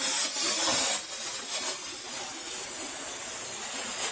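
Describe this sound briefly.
Aluminum radiator fin-forming machine running, a steady, high hissing noise with faint steady tones underneath.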